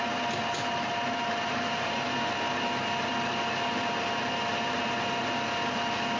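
Metal lathe turning a 303 stainless steel bar, a carbide insert tool taking a light finishing cut at a raised spindle speed and slow feed. The lathe runs steadily with an even whine carrying two steady tones.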